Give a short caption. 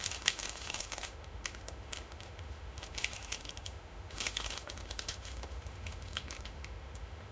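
Foil-lined snack bar wrapper being torn open and crinkled by hand.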